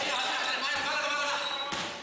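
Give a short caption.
Basketball bouncing on a wooden gym floor during a game, a scatter of sharp thuds, with players' voices calling out, all echoing in a large gymnasium.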